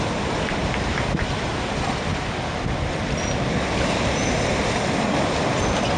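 Steady rush of wind on the microphone and sea water washing, with a few faint knocks early on and a few short, faint high chirps in the middle.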